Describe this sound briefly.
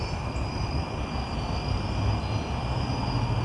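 Crickets chirping steadily in a high, fast-pulsing trill.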